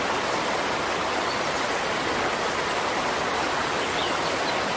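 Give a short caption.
Steady rushing noise of running water, like a flowing stream, holding an even level throughout.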